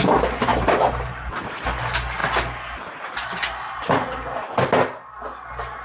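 Cardboard trading-card boxes being opened and handled: a lid slid off, an inner box and packs lifted out, with scattered knocks and scrapes of cardboard on the table, the loudest two close together about four and a half seconds in.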